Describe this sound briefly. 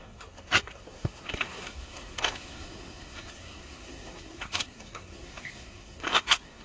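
Irregular metallic clicks and clinks of small hardware and tools being handled at an aluminium-extrusion table frame, coming in scattered clusters.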